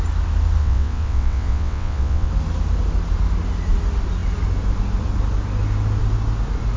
Holt County Park, Edgefield Hill, Holt - Holt County Park
Holt Country Park is set in 100 acres of mixed woodland. Bird noise, distant traffic rumble, aircraft passes overhead.
Recorded with a Zoom H1n with 2 Clippy EM272 mics arranged in spaced AB.
East of England, England, United Kingdom